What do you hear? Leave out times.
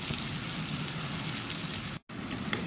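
Cornmeal-battered oysters deep-frying in hot oil in a small camp pot: a steady sizzle with many small crackles from the bubbling oil.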